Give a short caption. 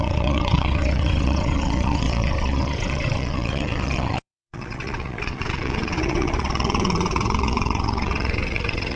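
Outdoor ambience: a steady low rumble with faint voices in the background.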